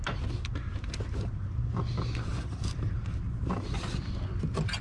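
Scattered small clicks and taps of a bolt and washer being worked by hand into a bike rack's bracket, over a steady low hum.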